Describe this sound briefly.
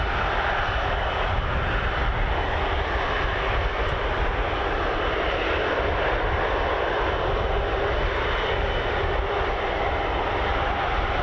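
Large fixed-wing aircraft's engines running steadily: a constant whine with a few held tones over a heavy low rumble, holding the same level throughout.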